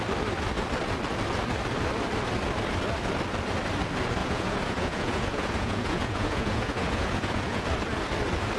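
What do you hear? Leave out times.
FM radio static: steady hiss from a Sony XDR-F1HD tuner sitting on 105.9 MHz, where no station comes in clearly.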